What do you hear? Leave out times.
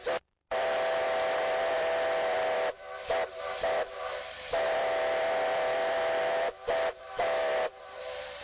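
A multi-note chime steam whistle on a steam traction engine blowing a chord, with steam hissing throughout.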